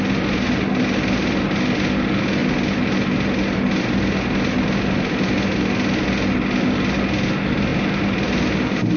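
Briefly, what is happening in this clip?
Room air conditioner running with a steady low hum and hiss.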